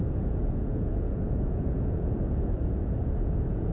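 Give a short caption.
Audi RS6's twin-turbo 4.0-litre V8 and the car's wind and tyre noise at about 300 km/h, heard from inside the cabin as a loud, steady, unbroken noise with a faint steady tone in it.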